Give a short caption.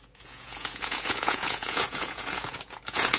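Cellophane bag crinkling as it is untied and pulled open by hand.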